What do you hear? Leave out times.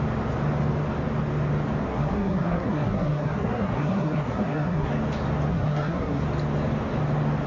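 Onboard noise of a VLocity diesel railcar running along the track: a steady low drone from the engine and running gear with rail rumble.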